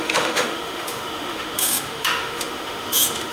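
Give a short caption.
Hands working on the engine under the open hood of a 1969 Chevy C10: scattered metallic clicks, taps and light rattles of parts being handled, with a few short hissy bursts.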